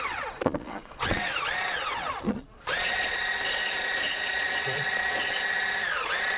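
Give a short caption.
Aicok hand blender's electric motor driving its whisk attachment in heavy whipping cream. It is pulsed on several times, its whine rising and falling with each pulse.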